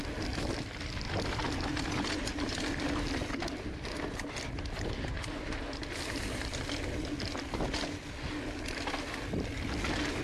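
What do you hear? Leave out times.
Mountain bike riding down dirt singletrack: wind buffeting the helmet camera's microphone over knobby tyres rolling on dirt, with frequent clicks and rattles from the bike over bumps.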